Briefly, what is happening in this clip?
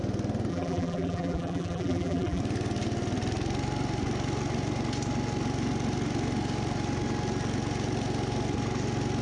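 1972 Gravely Commercial 10A walk-behind tractor with a snow thrower attachment, its 10 hp Kohler K241 single-cylinder engine running steadily under load while throwing snow. A steady high whine sits over the engine.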